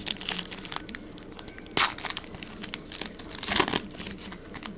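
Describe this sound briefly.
Foil wrappers of baseball card packs being torn open and crinkled by hand: a rapid, irregular run of crackles and rustles, the sound of packs cracking.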